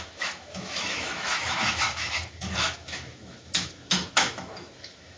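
A spoon scraping and stirring scrambled egg and tomato in a frying pan, a quick series of short scrapes with a few sharper taps about three and a half seconds in, stopping about four and a half seconds in.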